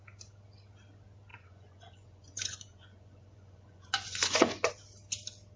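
A person chewing pizza close to the microphone, with faint soft mouth clicks. Near-quiet at first, with a louder cluster of sudden noisy sounds about four seconds in.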